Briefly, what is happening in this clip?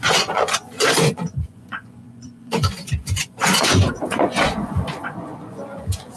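Objects clattering and rustling as they are handled off camera, as when someone rummages through art supplies. The sounds come in several bursts of clicks and knocks.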